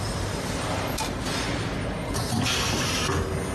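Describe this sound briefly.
Automated stator laser-welding machine running: pneumatic cylinders clack and knock as they actuate, with several short hisses of air venting, over a steady machine hum.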